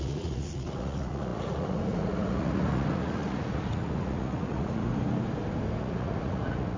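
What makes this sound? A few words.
engine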